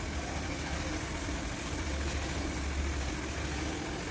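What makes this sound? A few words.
machinery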